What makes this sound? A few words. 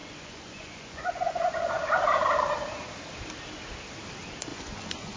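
turkey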